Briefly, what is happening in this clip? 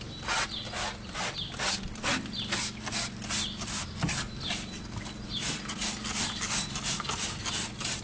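Wheel arch cleaning.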